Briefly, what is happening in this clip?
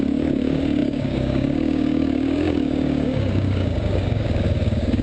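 Yamaha Warrior 350 quad's single-cylinder four-stroke engine running hard on a rough dirt trail, its pitch climbing and dropping over and over as the throttle is worked, with several deeper drops and pickups.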